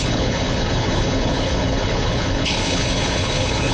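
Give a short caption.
M7 railcar toilet flushing.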